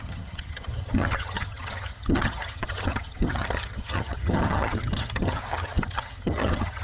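Hands working salt and turmeric into pieces of sailfish in a bowl: irregular wet squelching and sloshing, with a low rumble underneath.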